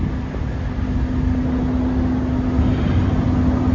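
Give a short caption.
A diesel engine idling steadily.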